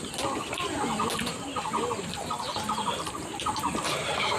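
Domestic chickens clucking in short, rapid runs, mixed with sharp clicks and smacks of someone chewing food eaten by hand.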